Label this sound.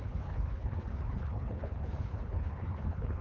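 rumble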